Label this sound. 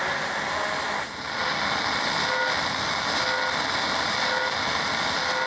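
shortwave radio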